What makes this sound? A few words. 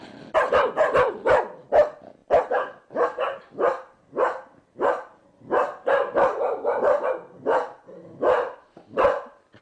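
dog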